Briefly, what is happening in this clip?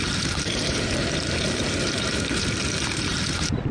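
Seasoned fish fillets frying in oil in a pan: a steady, dense sizzle with a few pops.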